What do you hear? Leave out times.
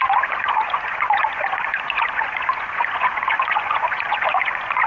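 Shallow stream trickling and splashing over rocks: a faint, steady babble of running water, with many small splashes.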